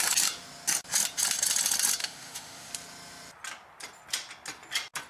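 Lug nuts being run onto the wheel studs with hand tools. There are loud bursts of metallic rattling and whirring, then a run of sharp clicks lasting about a second and a half near the end.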